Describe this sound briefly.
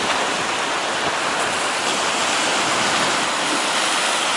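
Rough storm sea surging and breaking on a rocky shore, with strong wind.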